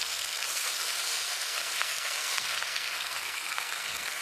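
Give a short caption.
Pieces of rohu fish rubbed with salt and turmeric frying in hot oil in a kadai.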